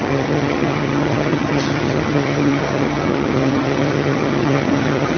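Heavy loading machinery running with a steady low drone, with a single sharp click about one and a half seconds in.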